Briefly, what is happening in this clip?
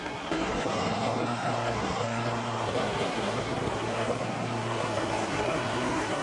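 Motor vehicles driving slowly through a flooded street: engines running under a steady swish of churned floodwater, with a few short car-horn toots.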